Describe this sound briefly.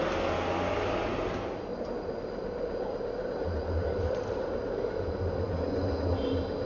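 City street traffic with trams and motor vehicles passing, engines rising in pitch as vehicles pull away.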